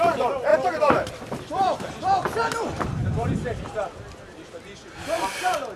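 Raised voices shouting over the arena's background noise, followed by a short hiss near the end.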